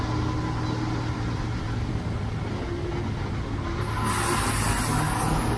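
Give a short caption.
Motor vehicle engine running with a steady low hum.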